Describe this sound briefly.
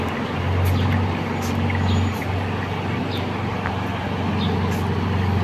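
A steady low mechanical hum over a soft noisy background, with scattered faint high chirps and clicks.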